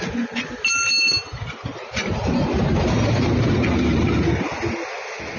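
Highway traffic passing close by: a heavy vehicle rumbles past in the middle and then cuts off abruptly. About half a second in there is a brief high-pitched tone.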